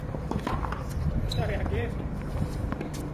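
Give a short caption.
Tennis racket striking a ball.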